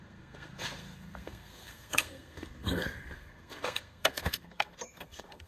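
Scattered light clicks and knocks, with a quick run of sharp clicks about two-thirds of the way through, over a faint low hum in the first half.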